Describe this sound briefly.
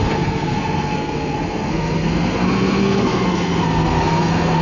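Tractor diesel engines running steadily, from a John Deere 7930 and other farm tractors, with a steady engine whine.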